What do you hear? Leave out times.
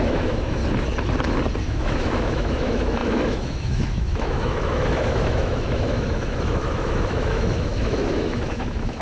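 Canyon Torque CF 9 mountain bike riding downhill at speed on a dirt bike-park trail. The sound is a steady rush of tyres rolling over dirt and wind on the chest-mounted camera's microphone.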